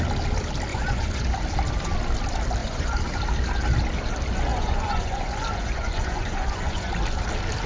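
Water trickling and splashing steadily in a small garden pond, from its bubbling fountain.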